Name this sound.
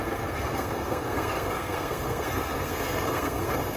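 firework fountain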